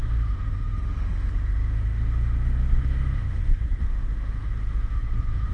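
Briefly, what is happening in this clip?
Bajaj Pulsar NS200 motorcycle riding at a steady pace, heard from the rider's helmet camera: steady wind rumble on the microphone over the single-cylinder engine's running note.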